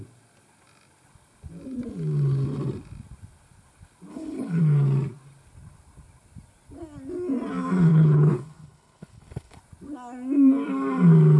Sound effects > Animals
A very special sound of a male African lion calling for his brother. Recorded at Manyoni game reserve in KZN South Africa. I kept is raw so a little wind noise in the beginning and also can loop the sound.
Lion, Field-recording, calling, Nature